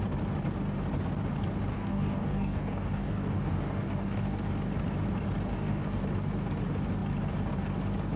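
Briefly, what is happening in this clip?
John Deere 420 garden tractor's air-cooled Onan twin-cylinder engine running at a steady speed while the tractor drives ahead pushing snow with its front blade.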